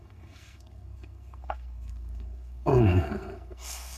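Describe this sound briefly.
Close-up eating sounds: a mouthful of rice eaten by hand, with wet, smacking chewing.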